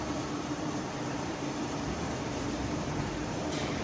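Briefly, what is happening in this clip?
Running machinery of a popcorn production line: electric motors and conveying equipment in a steady, loud drone with a constant hum.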